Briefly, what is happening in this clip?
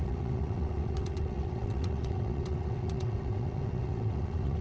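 Cummins ISX 11.9-litre six-cylinder diesel of an MCI D4500CT coach running at a steady, unchanging pitch: a low drone with a steady whine above it and light scattered ticks.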